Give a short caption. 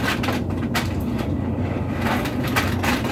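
Irregular light clicks, taps and rustles of hands working with kitchen utensils and paper at a counter, over a steady low hum.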